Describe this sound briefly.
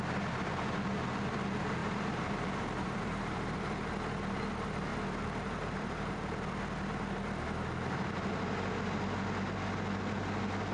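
Small airplane's engine and propeller droning steadily, heard from inside the cabin on the landing approach.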